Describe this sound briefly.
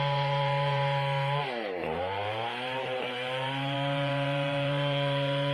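Two-stroke chainsaw ripping lengthwise through an ironwood log, running steadily at high revs.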